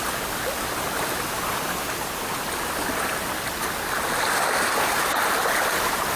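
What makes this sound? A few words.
waves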